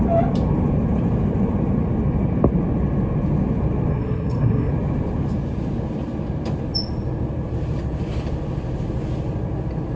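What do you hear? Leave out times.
Steady rumble inside a KiHa 75 diesel railcar on the move, with a few sharp clicks.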